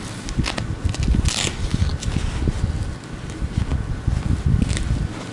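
Huggies disposable diaper rustling and crinkling as hands smooth it and fasten its tabs, with soft irregular thumps of handling and a few sharp crackles.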